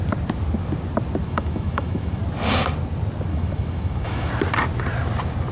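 AeroPress coffee maker being stirred and handled: scattered light plastic clicks and taps, with two short rustles, one about halfway and one near the end, over a low steady rumble.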